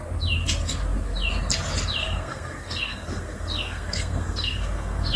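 A bird chirping over and over, each call a short falling chirp, repeated about every three quarters of a second. Underneath are a few sharp clicks and smacks from someone chewing rice and pork curry eaten by hand, and a steady low hum.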